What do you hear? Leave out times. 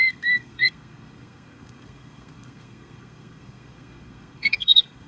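Five-week-old infant capuchin monkey giving short high-pitched peeps.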